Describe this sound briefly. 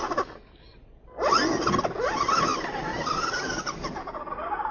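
Kyosho Outlaw Rampage Pro RC truck running on a dirt trail: its motor and drivetrain whine rising and falling in pitch with the throttle, along with tyres scrabbling on dirt.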